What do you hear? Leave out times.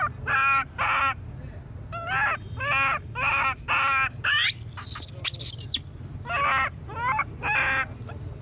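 Baby long-tailed macaque crying in distress.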